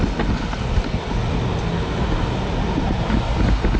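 Wind noise on the camera's microphone while cycling, over steady motor-vehicle traffic on a busy road.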